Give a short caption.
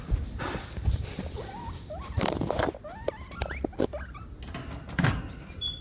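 Guinea pigs squeaking.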